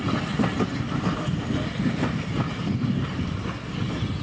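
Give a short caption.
Bulleid Battle of Britain class three-cylinder 4-6-2 steam locomotive 34070 Manston running past under steam with its train of coaches, loud and steady.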